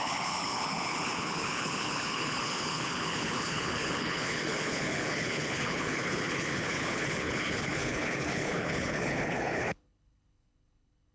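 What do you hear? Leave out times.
BAE Hawk jet trainer's Adour turbofan running: a steady rushing jet noise with a high whine.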